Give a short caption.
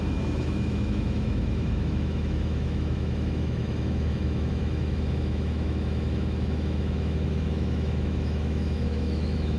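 Telehandler's diesel engine running at raised revs while its boom lifts a window head up to the gable wall.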